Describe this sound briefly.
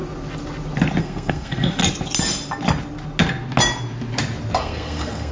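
Metal lever-press citrus juicer being worked: a string of irregular sharp knocks and metallic clinks, with glass clinking.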